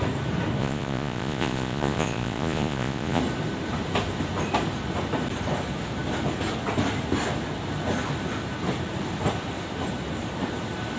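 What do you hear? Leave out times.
Goods train of open freight wagons running close by, with a steady rumble and the clickety-clack of steel wheels over rail joints, heard from alongside on a moving train.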